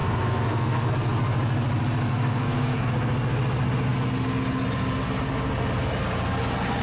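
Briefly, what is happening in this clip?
MARC commuter train's diesel locomotives running under power as the train rolls by: a steady low diesel engine drone. The rear MP36PH-3C locomotive works hard as the train pulls away, putting out black exhaust smoke.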